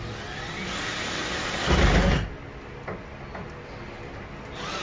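Cordless drill driving a drywall screw into wood framing: the motor speeds up over a couple of seconds, then a louder burst as the screw seats, and it stops suddenly. A few light clicks follow, then a second short drill burst near the end.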